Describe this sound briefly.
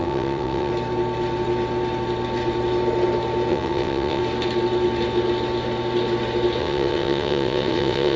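Ryobi 10-inch benchtop drill press motor running with a steady hum and whine as its twist bit is fed down into a piece of metal.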